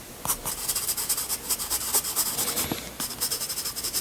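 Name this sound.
pencil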